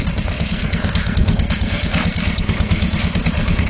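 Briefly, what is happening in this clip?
Peter-type single-cylinder diesel engine of a tube well running steadily.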